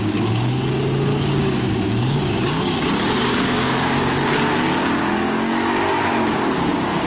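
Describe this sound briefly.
Loud drag race car engines accelerating hard, the pitch climbing in several steps as gears change.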